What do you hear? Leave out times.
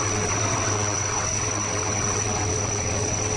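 Military helicopter hovering low, its rotor and turbine engines making a loud, steady drone with a steady high whine over it.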